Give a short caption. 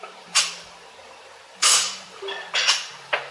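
Sharp metallic clanks and thuds of a barbell loaded with bumper plates being cleaned and jerked, the plates rattling on the bar and feet stamping on the landing. There are several separate hits.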